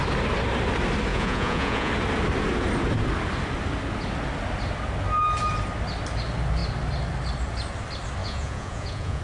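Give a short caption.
Outdoor lakeside ambience: a steady low rumble.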